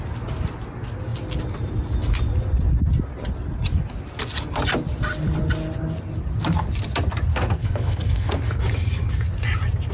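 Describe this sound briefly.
Scattered light clicks and taps of gloved hands working in an engine bay, fitting a new fuel pressure sensor into the fuel rail.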